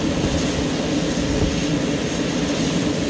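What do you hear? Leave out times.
Pilatus PC-12 NGX's Pratt & Whitney PT6E-67XP turboprop engine running steadily on the ground, a constant loud hum of turbine and propeller.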